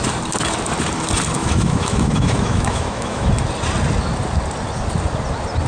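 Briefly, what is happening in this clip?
A horse's hoofbeats, muffled on sand arena footing, as it canters. The hoofbeats grow fainter as the horse moves away.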